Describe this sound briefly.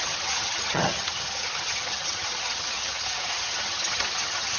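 Chicken liver and sliced onion sizzling steadily in hot oil in a frying pan.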